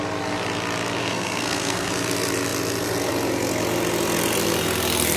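Engine of a racing katinting longtail boat running flat out in a steady high-revving drone. It grows louder as the boat speeds past near the end.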